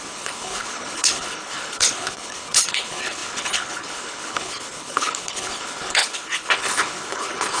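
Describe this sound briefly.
Fine pointed parchment-craft scissors snipping through perforated parchment paper: short, sharp clicks at irregular intervals, a few close together.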